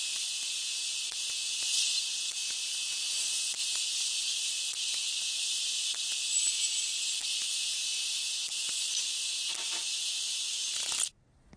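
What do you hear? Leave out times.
Air rifle shooting at a paper target with an SMK B2 break-barrel springer.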